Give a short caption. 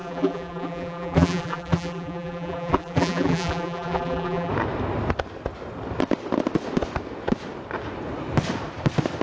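Fireworks: aerial shells bursting in quick succession, many sharp bangs over a continuous crackle.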